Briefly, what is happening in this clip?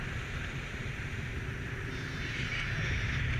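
Wind rushing over an action camera's microphone in paraglider flight.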